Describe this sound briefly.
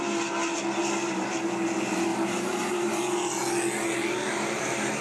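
Winged sprint car's 410 cubic-inch V8 running flat out around the track on a time-trial lap, a loud steady drone that wavers slightly in pitch.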